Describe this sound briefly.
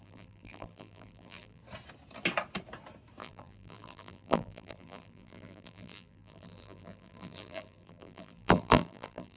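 Hands working plastic dryer front-panel parts, pressing a part onto its locating pins: light rubbing with a few sharp plastic knocks.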